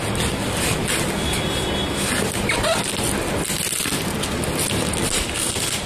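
Clear plastic packing tape being slit and peeled off a cardboard box, crackling and crinkling in irregular snaps, with a quick run of crackles about three and a half seconds in.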